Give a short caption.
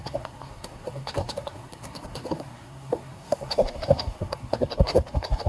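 Close-miked ASMR mouth sounds: scattered wet clicks and tongue pops.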